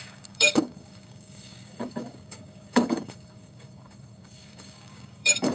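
Cookware clinking and knocking as batter is ladled into a nonstick frying pan and the pan is tilted to spread it: three sharp strikes, about half a second in, about two and a half seconds in and near the end, with lighter taps between.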